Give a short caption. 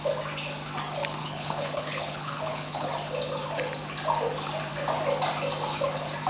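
Dense, irregular pattering of countless tiny ticks and clicks: a swarm of sand hoppers (Talitrus saltator) jumping and landing on a hard terrazzo floor. Under it runs a steady low hum.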